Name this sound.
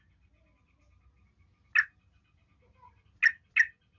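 bulbul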